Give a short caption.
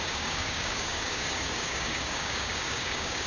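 Steady rush of water at a river dam.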